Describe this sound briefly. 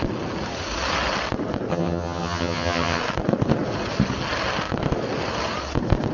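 Aerial fireworks launching and bursting overhead.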